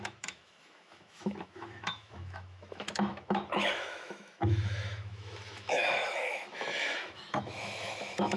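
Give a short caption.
A man muttering and grunting indistinctly while he works, with scattered sharp clicks and knocks of metal tools against the engine.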